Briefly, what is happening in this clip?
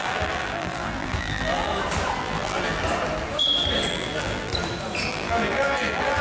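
A handball bouncing on a sports-hall court floor amid players' shouts and calls, all echoing in the large hall.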